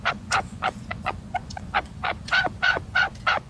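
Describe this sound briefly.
Red-legged partridges calling.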